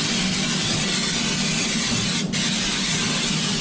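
Aerosol cooking-oil spray hissing steadily onto the hot grids of a waffle iron, in two long sprays with a brief break about two and a half seconds in.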